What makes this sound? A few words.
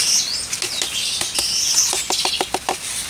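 bird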